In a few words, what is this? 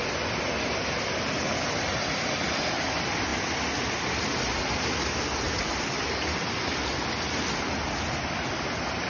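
floodwater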